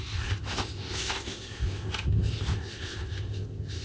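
Black cardstock rustling and flexing as it is handled and bent to fold it in half for a card base, with a few light clicks and a soft thump a little past halfway.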